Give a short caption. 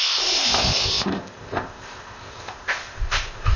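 Angle grinder with an abrasive cut-off disc cutting into a block of mild steel, a steady harsh hiss of the cut.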